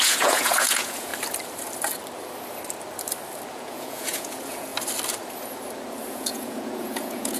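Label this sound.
footsteps in water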